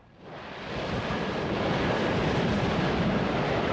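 Steady rushing noise that fades in over about the first second, after a faint click at the very start.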